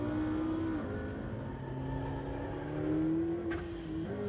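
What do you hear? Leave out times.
McLaren P1's twin-turbo V8 heard from inside the cabin at full throttle on track, its note climbing again and again with sudden drops at each upshift.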